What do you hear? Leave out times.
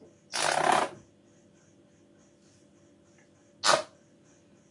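Plastic squeeze bottle of tomato sauce sputtering as sauce and air squirt out.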